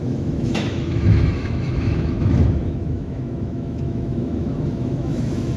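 An Athens metro train stands at the platform with its equipment humming steadily. There is a sharp burst of air hiss about a second in, then two low rumbling swells, while the doors open to let passengers off.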